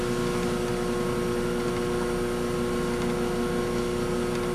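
Steady electrical mains hum, a few constant tones over a faint hiss, with no other sound.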